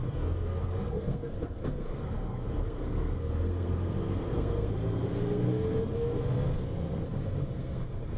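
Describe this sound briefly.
Coach engine heard from inside the passenger cabin, rising in pitch several times as the bus accelerates.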